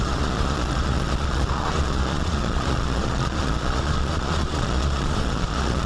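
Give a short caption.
Steady wind rush over the microphone with road and engine noise from a vehicle cruising at constant speed.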